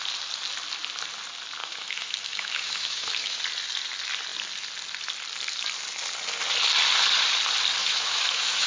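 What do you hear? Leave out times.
Whole chicken shallow-frying in hot oil in an aluminium wok with shallots and curry leaves.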